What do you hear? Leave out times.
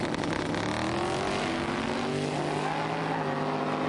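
Drag car engine revving hard through a tyre-smoking burnout.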